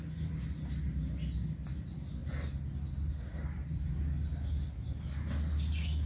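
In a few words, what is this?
bird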